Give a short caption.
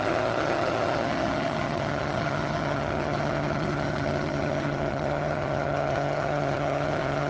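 RPS Hawk 250's single-cylinder engine, with a de-catted CRF230 exhaust, running steadily at cruising speed, picked up by a handlebar-mounted camera's own microphone.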